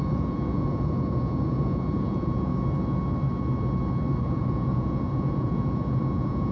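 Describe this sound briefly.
Cabin noise of a Boeing 737 MAX 8 climbing through about 10,000 feet, with its CFM LEAP-1B engines running at climb power: a steady deep rush with a constant high tone above it.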